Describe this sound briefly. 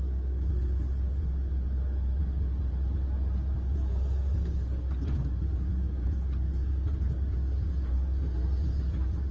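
Kobelco amphibious excavator's diesel engine running steadily under work, heard from the operator's cab as a loud, even low rumble, with a fainter higher hum that comes and goes.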